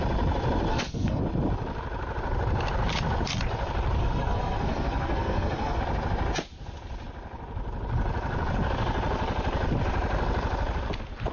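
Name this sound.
rifle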